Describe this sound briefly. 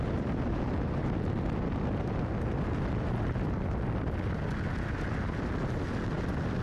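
Wind buffeting the microphone of a camera mounted on the outside of a car driving on a gravel road, mixed with tyre and road noise.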